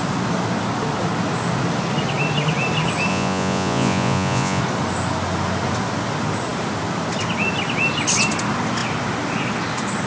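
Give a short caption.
Many hummingbirds at backyard feeders making thin, high chip notes over and over.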